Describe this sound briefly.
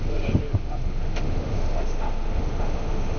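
Cockpit noise of a Cessna Citation V rolling down the runway: a steady, loud low rumble from its twin turbofan engines and the ground roll, with a thin, steady high whine above it.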